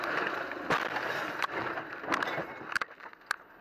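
Car colliding with a truck: a loud crunching, scraping noise, then a series of sharp knocks and rattles.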